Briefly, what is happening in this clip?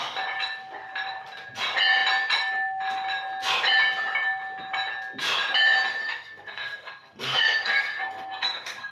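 Weight plates clinking and ringing on a barbell during lying triceps extensions.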